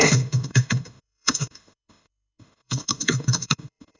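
Computer keyboard typing: a few scattered keystrokes about a second in, then a quick run of keystrokes near the end.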